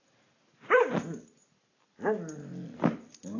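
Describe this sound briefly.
Siberian husky "talking".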